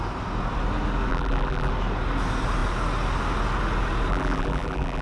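Busy city street traffic: a steady rumble of car and truck engines and tyres passing at an intersection.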